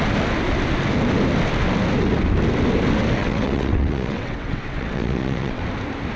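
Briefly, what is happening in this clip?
Airflow rushing over the onboard camera microphone of a Parkzone Radian glider in flight: a loud, steady rushing noise that swells and dips, with no motor tone.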